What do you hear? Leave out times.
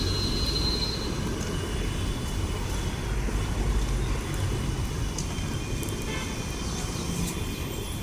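Steady rumble of street traffic, with a few short high-pitched vehicle horn toots.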